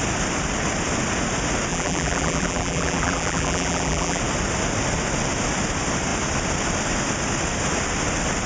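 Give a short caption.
Small waterfall cascading over rocks into rapids: a steady rush of falling and churning water.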